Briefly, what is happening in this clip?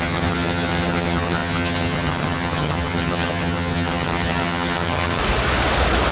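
Steady rush of wind and waves over the water, with a low, even drone underneath.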